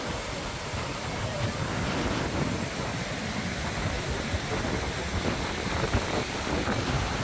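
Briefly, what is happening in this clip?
River water rushing over shallow rocky rapids, with wind buffeting the microphone in uneven gusts.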